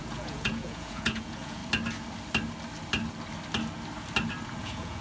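Sweet potato balls deep-frying in a steel wok of hot oil, sizzling steadily, while a long steel ladle stirs them and clinks against the wok in a regular rhythm, roughly once every two-thirds of a second.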